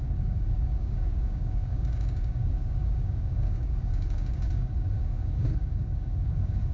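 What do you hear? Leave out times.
Airbus A380 rolling out on the runway after landing, heard inside the cockpit as a loud, steady low rumble.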